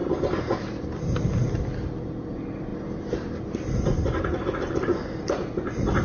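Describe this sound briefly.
A large metal coin scraping the coating off a paper lottery scratch ticket in repeated faint strokes, with a couple of sharp ticks.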